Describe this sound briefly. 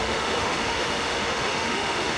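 Freight train passing at speed.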